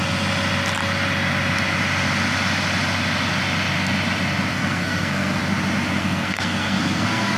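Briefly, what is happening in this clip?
John Deere 6150M tractor's diesel engine running steadily under load as it pulls a three-point sprayer, with its hum shifting slightly in pitch a couple of times and three brief clicks.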